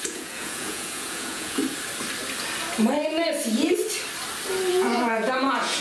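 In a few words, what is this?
water tap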